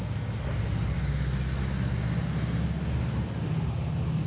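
A motor vehicle's engine running close by, a steady low rumble.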